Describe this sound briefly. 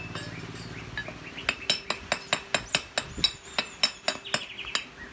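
A welding chipping hammer strikes the weld bead on a thin round steel pipe corner joint, knocking off slag.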